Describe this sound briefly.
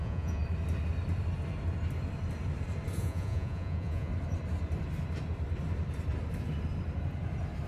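Norfolk Southern freight train moving past.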